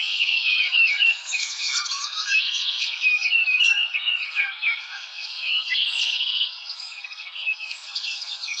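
Many small birds chirping at once: a dense chorus of quick, high chirps overlapping, with a short buzzy trill about six seconds in.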